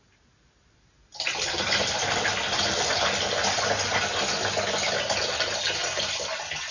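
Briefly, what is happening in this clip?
Water pouring out of a tipped glass orchid vase into a plastic bucket.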